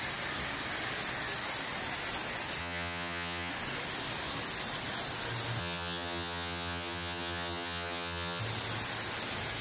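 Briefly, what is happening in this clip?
Waterfall.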